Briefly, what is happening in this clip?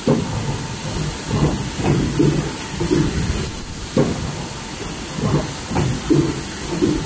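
Automatic N95 folding mask production line running.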